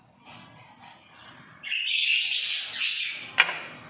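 Pet parrots squawking and chattering for about a second and a half, starting about two seconds in, with a single sharp click near the end.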